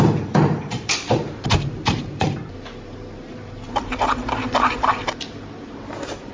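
Wooden pestle knocking in a mortar, pounding chili and garlic for a dipping sauce: a run of sharp, irregular knocks, then a second cluster about four seconds in.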